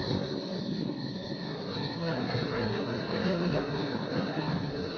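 Electric street tram running on its rails and pulling away, a steady rumble of wheels on track, with a thin high whine held throughout.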